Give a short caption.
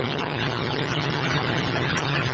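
Ultrasonic parts cleaner running with its tank full of connecting rods: a loud, steady buzzing hum with an even hiss over it.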